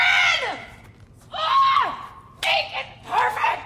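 About four loud, high-pitched, wordless cries in a row, each sliding down in pitch at its end; the first and longest fills roughly the first second.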